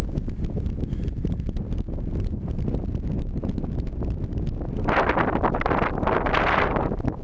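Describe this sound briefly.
Strong, gusty wind buffeting the microphone: a steady low rumble with louder gusts that swell and die away several times.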